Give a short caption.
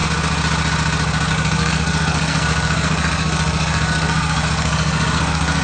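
Kohler 7000 Series engine on a zero-turn riding mower running steadily at a fast idle.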